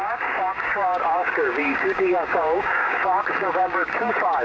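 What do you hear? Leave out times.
A distant ham station's voice received on 144 MHz single sideband through an Elecraft K3 transceiver: a narrow, tinny voice over steady band hiss, carried by a sporadic-E (E-skip) opening.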